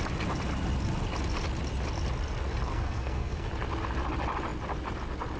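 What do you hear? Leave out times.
Mountain bike descending a gravel trail: wind rumbling on the microphone over the crunch of tyres on gravel and the rattle of the bike.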